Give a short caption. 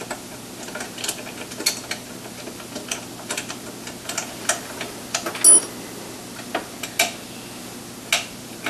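Scattered small clicks and taps of screws, nuts and hand tools handled and fitted on a 3D printer's aluminium frame during assembly.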